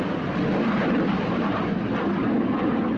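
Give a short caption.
Low pass of a Dassault Mirage 2000 fighter's single M53 turbofan jet engine.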